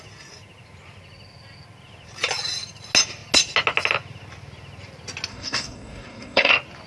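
Hammer striking a rusty steel billhook blade on an anvil: a few sudden metallic clinks, two of them sharp blows less than half a second apart about halfway through, and one more strike near the end.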